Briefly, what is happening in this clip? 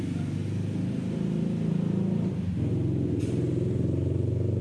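A motor vehicle engine running with a steady low hum.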